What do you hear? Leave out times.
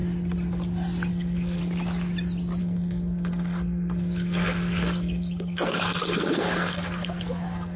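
A hooked bowfin (mudfish) thrashing and splashing in shallow water and weeds at the bank's edge as it is hauled in, in two bursts.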